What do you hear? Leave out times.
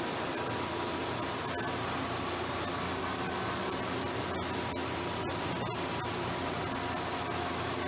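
Steady machine-shop noise.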